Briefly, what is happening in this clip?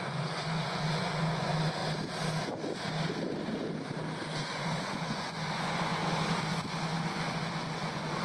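Airbus A321 jet engines running at taxi power.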